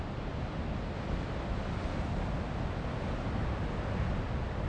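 Southern Ocean surf breaking against the cliffs, a steady rushing wash, with wind buffeting the microphone.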